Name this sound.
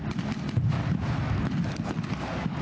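gunfire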